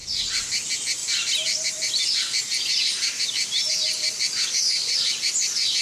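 Many small birds chirping and twittering in a dense, continuous chorus of rapid high notes, with a few quick sweeping calls. The chorus cuts in abruptly.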